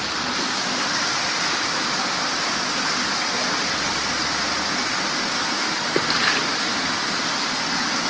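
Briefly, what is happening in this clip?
Steady rush of running water in a fish-seed holding tank.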